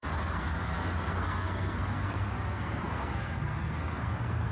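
A front-loading garbage truck's diesel engine runs at a steady low hum, under a constant hiss of road traffic noise. The sound starts suddenly just after the beginning.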